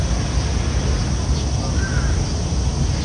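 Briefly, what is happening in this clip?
Short bird calls, about six of them spread out at intervals, over a steady low rumble of outdoor background noise.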